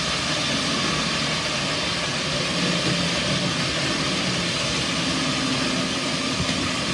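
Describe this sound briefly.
N gauge model trains running: a steady whirring hum of small electric motors and wheels rolling on the rails, slowly getting a little quieter.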